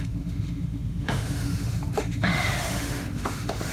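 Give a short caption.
Cardboard game pieces being handled, rubbing and scraping against each other and the hands, with scattered light clicks.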